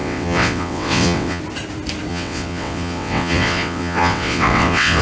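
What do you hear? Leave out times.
A Great Pyrenees's claws clicking faintly and irregularly on a hard floor as the dog walks about.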